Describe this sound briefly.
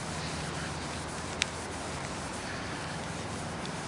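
Cloth rubbing polish over a cloudy plastic car headlamp lens, a soft steady wiping over a low background hum.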